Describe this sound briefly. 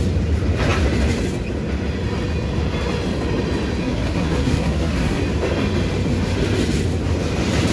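Freight cars of a long CSX manifest train rolling past at track speed, a steady rumble with the wheels clacking over rail joints.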